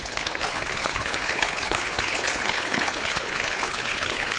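Audience applauding, many hands clapping in a dense, even stream.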